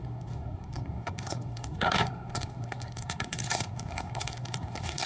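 Scattered clicks, taps and light rustling of things being handled close to the microphone, with one louder knock about two seconds in and a quick run of clicks near the end.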